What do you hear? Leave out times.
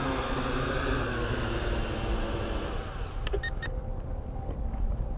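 Syma X8HG quadcopter's brushed motors and propellers whirring as it comes in to land, the pitch wavering up and down with the throttle, heard through its onboard camera.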